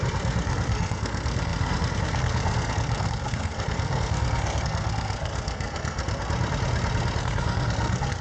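Early unstyled John Deere Model B tractor's two-cylinder engine running steadily with an even, rapid exhaust beat as the tractor is driven at low speed.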